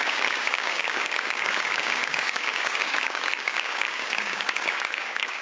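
Audience applauding: a dense, steady clapping that slowly dies down near the end.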